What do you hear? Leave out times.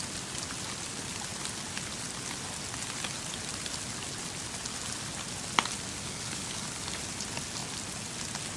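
Falling wet snow.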